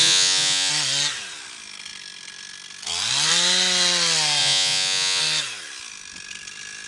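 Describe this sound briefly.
Chainsaw cutting through lake ice.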